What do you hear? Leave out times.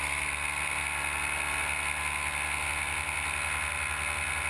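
Simonini two-stroke paramotor engine and propeller running steadily in flight, heard up close from the pilot's harness.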